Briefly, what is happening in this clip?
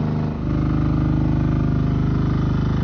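A Chinese mini excavator's small engine running steadily, its note shifting in steps a few times as the machine is worked.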